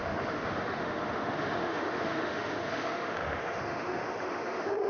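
Steady hiss from a pot of yam and green vegetables simmering on a gas stove. There is a brief louder sound near the end.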